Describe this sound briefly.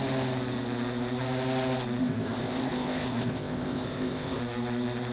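Micro hexacopter's six Turnigy 1811 brushless outrunner motors and propellers running close to the onboard camera's microphone, a loud steady whirring whose pitch wavers up and down.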